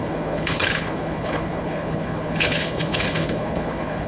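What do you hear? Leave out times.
Small knife cutting an apple into little pieces in the hand.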